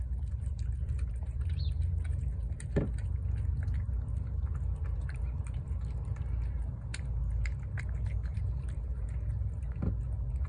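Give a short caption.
Cats eating shredded wet food from plates: small wet chewing and smacking clicks throughout, with a few louder clicks, over a steady low rumble.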